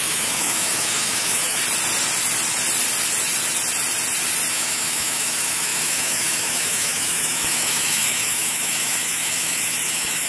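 Sun Joe SPX3000 14.5-amp electric pressure washer jetting water through its 15-degree nozzle onto concrete. It makes a steady, even hiss of spray with a faint hum underneath.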